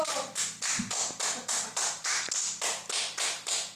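Hand claps in a steady beat, about four claps a second.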